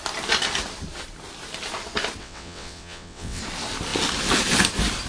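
Handling noise from hands rummaging through a nylon medical jump bag and its plastic-wrapped supplies: irregular rustling with light knocks and clicks. It gets busier and louder about two-thirds of the way in.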